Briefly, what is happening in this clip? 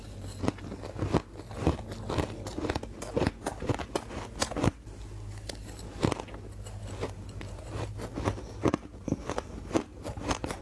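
Close-miked crunching and chewing of shaved ice: dense, irregular sharp crunches throughout as mouthfuls are bitten and chewed.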